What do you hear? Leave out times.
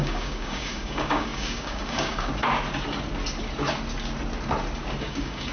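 Rats scrambling on a wire-mesh-lidded glass tank trap: scattered clicks and light rattles of claws on the mesh and glass.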